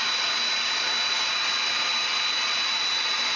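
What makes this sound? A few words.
plasma cutter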